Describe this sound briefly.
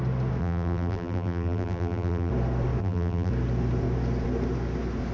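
A steady low motor drone that starts abruptly a moment in.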